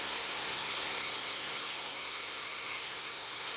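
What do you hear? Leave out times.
Land Rover engine running as it drives slowly along a rough, wet woodland track, its note rising and falling with the throttle, under a steady high hiss.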